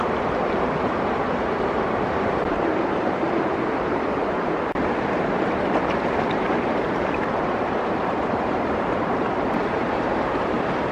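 Steady rush of flowing river water, unbroken and even in level.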